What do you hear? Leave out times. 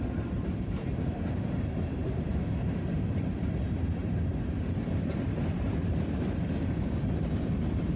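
Loaded hopper cars of a rock (aggregate) freight train rolling past: a steady low rolling noise of steel wheels on the rails that holds throughout.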